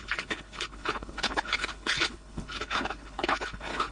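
Scissors snipping along the edge of a thin clear vacuum-formed plastic canopy, trimming it down to a marked line in a quick, irregular run of short cuts.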